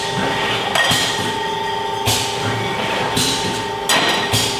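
Glass beer bottles knocking and clinking as they are handled and set down during hand labeling and packing, about five sharp knocks roughly a second apart, over a steady machine hum.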